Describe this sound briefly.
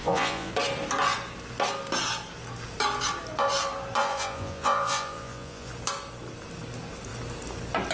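Beaten egg sizzling in a large rectangular pan while plastic spatulas scrape and knock against the pan, rolling a giant omelette.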